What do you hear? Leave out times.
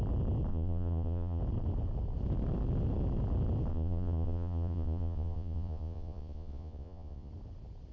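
Loud, deep rumbling noise like wind or surf, in four swells that each start suddenly and slowly fade away.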